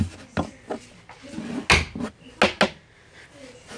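Clothes hanger clattering against a closet rod as it is thrown up: a few light clicks, a louder knock about two seconds in, then two sharp clacks in quick succession.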